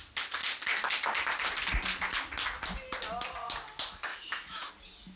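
Scattered hand claps at an irregular pace for several seconds, fading near the end, with faint voices among them.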